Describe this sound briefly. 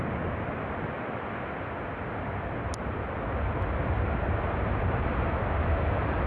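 Boeing 787-9 airliner with GEnx-1B turbofan engines rolling along the runway.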